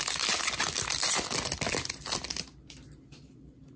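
Foil wrapper of a Panini Chronicles football card pack being torn open by hand: rapid tearing and crinkling that stops about two and a half seconds in.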